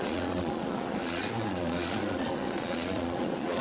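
A bicycle on a generator stand being pedalled, its rear wheel and drive whirring steadily, with a low hum that comes and goes with the pedalling. Children's chatter echoes in a busy gym behind it.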